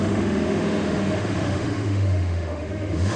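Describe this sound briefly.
1960 Chrysler 300F's 413 cubic-inch cross-ram V8 revved up through its dual exhausts, heard from behind the car.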